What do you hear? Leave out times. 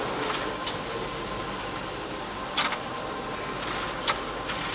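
Pharmaceutical aerosol production machine running.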